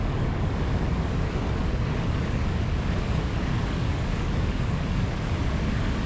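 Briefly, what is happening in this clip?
Fast mountain river rushing over rocks in whitewater: a steady, unbroken rush of water.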